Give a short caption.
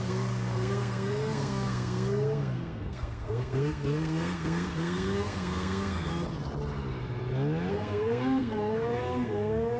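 Arctic Cat Catalyst snowmobile's two-stroke engine revving up and down as it is ridden through deep powder, the pitch rising and falling with the throttle.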